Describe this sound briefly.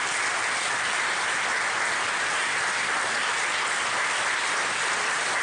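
An audience applauding.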